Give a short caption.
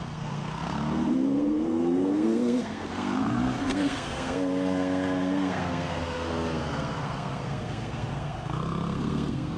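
2019 Beta 300RR Race Edition's two-stroke engine heard from onboard, revving up and falling back over and over as the dirt bike is ridden on the trail.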